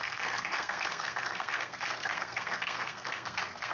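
Audience applauding, a dense patter of many hands clapping that begins to fade near the end.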